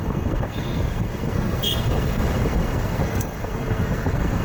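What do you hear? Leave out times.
Busy city street traffic heard from a moving vehicle.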